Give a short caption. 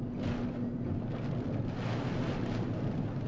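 Typhoon storm noise.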